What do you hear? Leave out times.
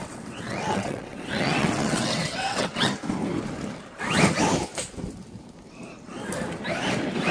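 Traxxas Maxx electric RC monster truck driving hard over a loose gravel and dirt track: tyre and gravel noise in loud, uneven bursts.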